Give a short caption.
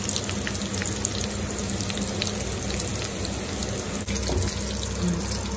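Hot oil sizzling steadily as chicken kola urundai (minced chicken balls) fry in a metal kadai, with a few faint clinks of a steel slotted spoon against the pan.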